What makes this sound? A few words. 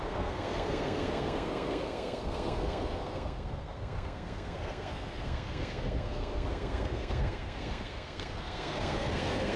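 waves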